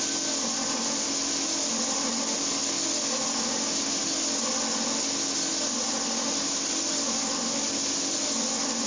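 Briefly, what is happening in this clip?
Linisher (belt sander) running steadily with a wooden workpiece held lightly against the moving abrasive belt, sanding its curved edges.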